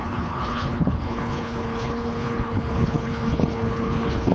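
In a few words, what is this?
model airplane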